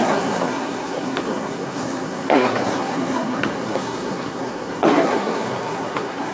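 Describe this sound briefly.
Aerial fireworks going off.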